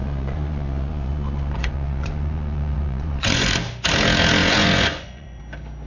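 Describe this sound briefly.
Impact wrench hammering on the lower ball joint nut of a 2014 Jeep Grand Cherokee's rear knuckle.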